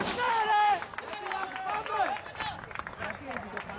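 Men shouting on a football pitch during play: a loud held shout in the first second, then scattered short calls and chatter, with a few faint sharp clicks.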